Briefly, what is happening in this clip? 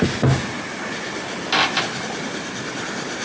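Black Widow coloured pencil scratching faintly on paper as a small area is shaded in, with a few soft knocks.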